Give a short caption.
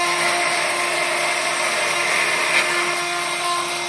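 Homemade CNC router's spindle motor whining steadily as its bit carves a relief into a wooden board.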